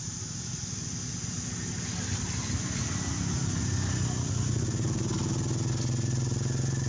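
An engine running nearby, getting louder over the second half, with a low rapid pulse, over a steady high hiss.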